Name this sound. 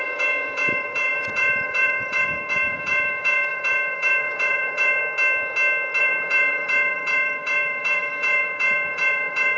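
crossing bell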